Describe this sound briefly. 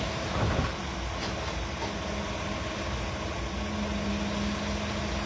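John Deere 350G LC crawler excavator working, its diesel engine running steadily under load.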